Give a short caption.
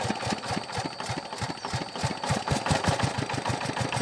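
Single-cylinder diesel engine of a two-wheel walking tractor chugging steadily as it pulls a loaded cart, with fast, even firing pulses.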